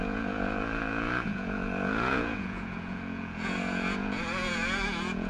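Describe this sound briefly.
Dirt bike engine heard close up from the bike, revving up and down as it rides a climbing hill trail. Its pitch rises and falls several times.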